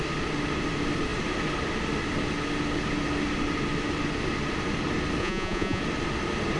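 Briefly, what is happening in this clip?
Running noise of a JR Central 313 series 2500 subseries electric train, heard from inside the car: a steady rolling rush with a few constant hums, at an even speed.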